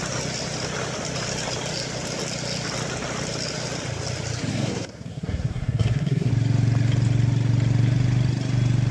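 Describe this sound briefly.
Motorbike tuk-tuk's motorcycle engine running with a steady low drone, heard from the passenger trailer.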